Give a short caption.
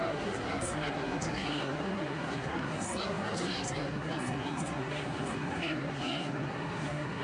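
Steady, loud roar of an airliner cabin in flight: engine and airflow noise with no break, with scattered small clicks over it.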